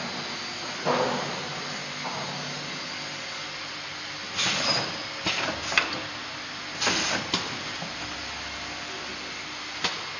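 Vertical form-fill-seal powder packing machine running with a steady mechanical hiss. Short loud bursts of hissing come about four and a half and six and a half seconds in, and sharp clicks come near five and a half and nine and a half seconds in.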